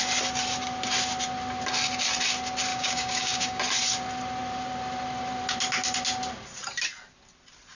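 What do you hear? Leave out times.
Wooden board being handled on a table: scattered knocks, clicks and scraping over a steady electrical hum.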